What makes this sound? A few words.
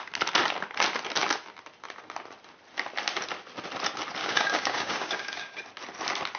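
chip bag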